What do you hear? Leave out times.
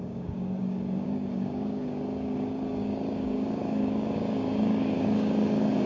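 Chevrolet Silverado dually pickup's engine working under heavy load as it drags a truck-pull weight sled, holding steady high revs and growing louder as it comes closer.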